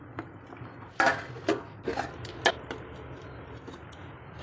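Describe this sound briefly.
Curry being cooked in a steel pot.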